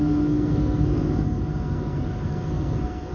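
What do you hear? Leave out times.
Renfe Cercanías commuter train heard from inside the carriage while under way: a steady rumble of running gear and wheels on rail with a constant motor whine.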